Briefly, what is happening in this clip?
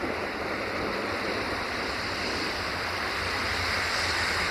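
A diesel railcar rolls past at close range, its wheels clattering over the rail joints.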